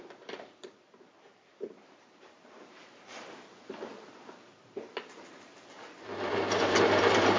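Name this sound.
bandsaw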